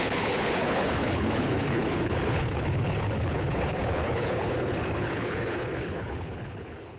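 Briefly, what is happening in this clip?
Fighter jet flying past: a steady rushing rumble of jet engine noise.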